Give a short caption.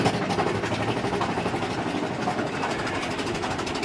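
Big Thunder Mountain Railroad mine-train coaster cars clattering along the track in a fast, steady rattle.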